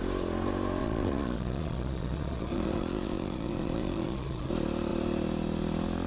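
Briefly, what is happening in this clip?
Dirt bike engine being ridden, its pitch climbing and dropping again and again as the throttle opens and closes.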